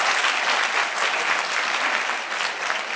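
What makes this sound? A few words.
applause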